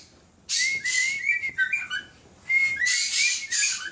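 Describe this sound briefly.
Cockatiel whistling and chattering: warbling whistled phrases that waver up and down, mixed with short harsh rasping notes, in repeated bursts with brief pauses.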